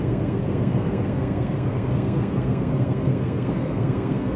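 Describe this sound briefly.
Bombardier R142 subway train standing at the platform: its onboard equipment runs with a steady low hum, a few even tones over a constant rumble.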